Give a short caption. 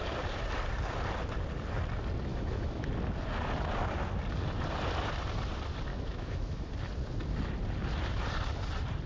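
Wind buffeting a skier's action-camera microphone, with the rasp of skis carving and scraping over groomed snow, swelling and fading with each turn.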